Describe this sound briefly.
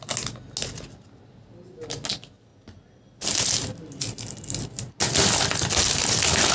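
Foil lid being peeled and torn off a plastic chocolate tray in short separate tearing and crinkling bursts.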